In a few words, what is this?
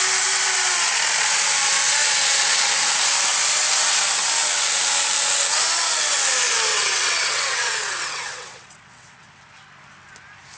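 chainsaw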